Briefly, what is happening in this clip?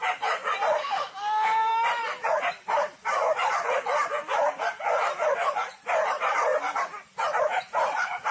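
A pack of hunting dogs barking and baying continuously at a wild boar, many barks and yelps overlapping with no break.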